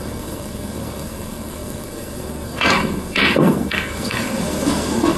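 Snooker balls being played: a sharp knock about two and a half seconds in, then four or five more knocks over the next second and a half, growing fainter, as the cue strikes the cue ball and the balls click together.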